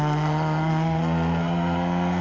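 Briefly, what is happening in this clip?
Honda Civic Si's turbocharged 1.5-litre four-cylinder running through a straight-through front pipe, downpipe and race-muffler catback exhaust, accelerating hard.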